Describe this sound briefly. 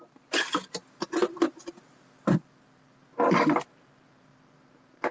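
Plastic shrink wrap crinkling and tearing, with cardboard scraping, as a sealed trading-card box is unwrapped and handled.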